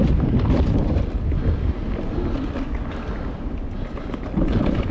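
Wind buffeting the microphone over the rumble and rattle of an electric mountain bike ridden fast along a trail, with many small clicks and knocks from the bike and tyres.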